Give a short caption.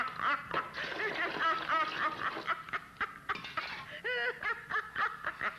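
A witch's high-pitched cackling laughter, fast and unbroken, in several long peals separated by short pauses.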